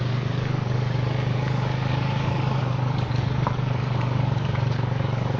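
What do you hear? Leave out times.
Motorcycle engine running at steady speed, heard from on the bike, under a constant rush of wind and road noise.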